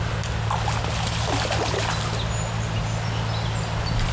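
Creek water flowing and rippling steadily around the wading angler, with a few faint high chirps.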